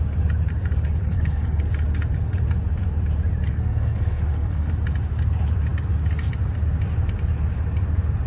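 Crickets chirping in a steady, unbroken high trill over a steady low rumble, with a few faint clicks.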